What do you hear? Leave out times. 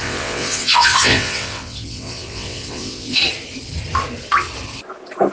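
Water in a full bathtub draining through the plug hole just after the plug is pulled.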